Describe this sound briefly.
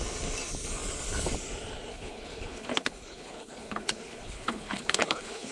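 Wind buffeting the microphone.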